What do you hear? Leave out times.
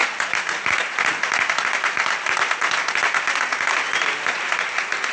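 People applauding.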